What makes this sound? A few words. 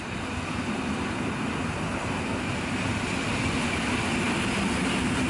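electric train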